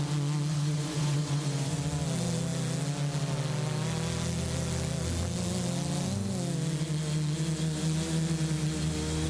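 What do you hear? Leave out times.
Multirotor drone's electric motors and propellers humming steadily, heard close from the onboard camera, the pitch drifting slightly as the drone manoeuvres.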